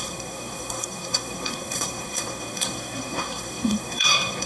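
Metal fork tapping and scraping on a ceramic dinner plate while picking up strands of spaghetti squash: a scatter of small clicks, then one sharper, briefly ringing clink about four seconds in.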